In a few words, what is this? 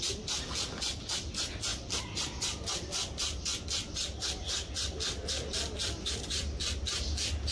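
strainer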